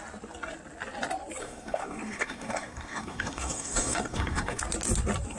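Mountain bike rolling down a gravel track: tyres crunching over loose stones, with irregular clicks and rattles and a cluster of louder sharp clicks about four and a half seconds in.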